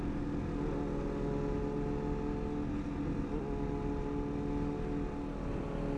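Sport motorcycle engines running at a steady cruising speed, the engine note holding nearly level with only slight pitch changes, under heavy wind rush on the microphone.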